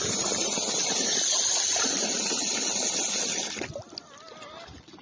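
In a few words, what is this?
water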